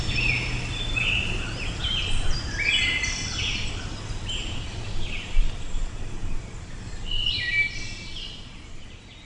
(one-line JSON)
{"title": "Frances Slocum Cemetery, County Rd 900 S, Wabash, IN, USA - Frances Slocum Cemetery, late afternoon", "date": "2020-07-23 18:15:00", "description": "Sounds heard in the woods behind Francis Slocum Cemetery. Recorded using a Zoom H1n recorder. Part of an Indiana Arts in the Parks Soundscape workshop sponsored by the Indiana Arts Commission and the Indiana Department of Natural Resources.", "latitude": "40.70", "longitude": "-85.91", "altitude": "252", "timezone": "America/Indiana/Indianapolis"}